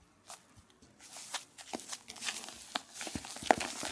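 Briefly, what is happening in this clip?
A spatula stirring and scraping thick mascarpone cream around a glass bowl, in stretches with short pauses.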